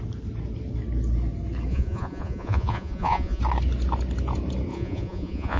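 A dog crunching dry kibble from a stainless steel bowl, with irregular crunches that come thickest about halfway through.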